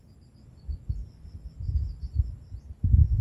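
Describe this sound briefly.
Footsteps and handling on dry leaf litter, heard as soft low thumps.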